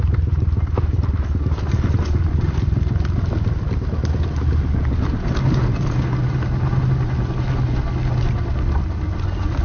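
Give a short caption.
Bajaj AX100's 100 cc two-stroke single-cylinder engine running as the motorcycle is ridden over a rough dirt trail, the revs rising and falling.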